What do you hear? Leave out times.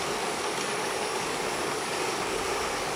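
Steady rushing noise like running water.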